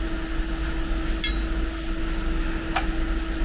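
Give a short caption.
A few light metallic clicks and clinks from the rusty steel bayonet hilt being handled on a metal worktable.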